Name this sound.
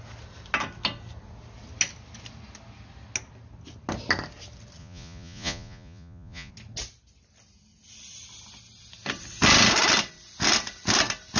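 impact wrench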